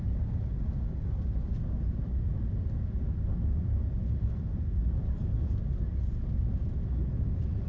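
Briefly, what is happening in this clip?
Inside a TGV Atlantique high-speed train running at speed: a loud, steady low rumble of cabin noise.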